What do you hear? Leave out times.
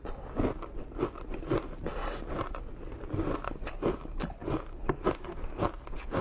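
Close-up chewing and crunching of frozen ice blocks coated in matcha powder.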